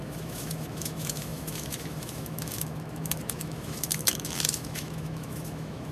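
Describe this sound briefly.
Dry bamboo canes and dry bamboo leaves crackling and crunching in irregular bursts as gloved hands push through a dense bamboo thicket and break off bamboo shoots.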